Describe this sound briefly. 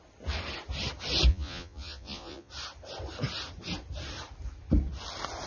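Plastic backing film and a self-adhesive waterproofing membrane rustling, crackling and rubbing as the membrane is peeled and pressed down by hand.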